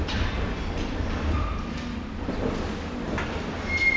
berlin: nansenstraße - the city, the country & me: demolition of a warehouse
demolition of a warehouse, excavator with grab breaks up parts of the building
the city, the country & me: march 2, 2016